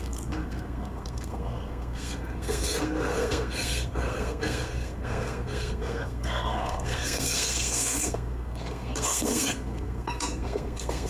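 Close-miked eating sounds: mouthfuls of saucy tteokbokki rice cakes and glass noodles being eaten, with loud wet bursts around the middle and a run of sharp clicks of chopsticks and dishes near the end.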